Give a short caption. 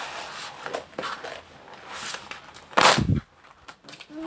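Paper notebooks and a backpack being handled and rustled.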